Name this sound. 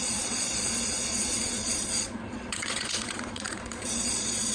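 spray paint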